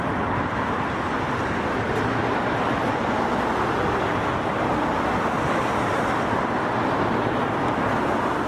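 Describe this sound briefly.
Steady road traffic: cars running along the road, a continuous hiss of tyres and engines that swells a little as vehicles pass.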